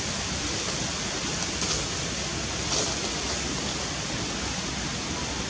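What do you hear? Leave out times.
Steady rushing outdoor background noise with a thin high whine running through it and a few faint ticks; no animal calls stand out.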